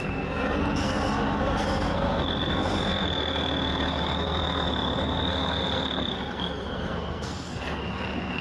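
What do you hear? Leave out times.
Eight-wheeled off-road trial truck's engine working hard under load as the truck climbs a steep dirt slope.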